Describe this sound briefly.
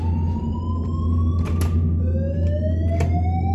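Fire alarm evacuation whoop tone from a Notifier NFS2-640 system's audio message generator, playing over the building's speakers.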